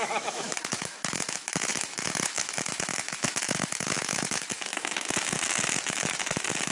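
Ground fireworks going off: a rapid run of crackling pops over the steady hiss of spark fountains, starting about half a second in.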